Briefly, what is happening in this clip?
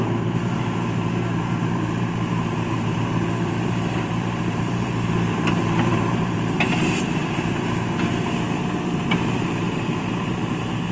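Diesel engines of a JCB 3DX backhoe loader and a Swaraj tractor running steadily while soil is loaded, with a few sharp knocks.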